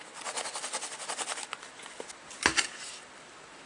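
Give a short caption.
Metal spoon stirring cocoa cake batter in a plastic food container, clicking quickly against its sides.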